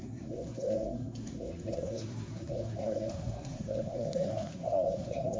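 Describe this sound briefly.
Spotted doves cooing over and over.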